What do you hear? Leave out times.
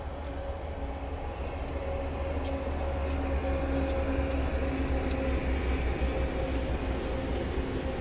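BNSF diesel freight locomotives rumbling past at close range, with a steady engine drone and regular wheel clicks over the rail.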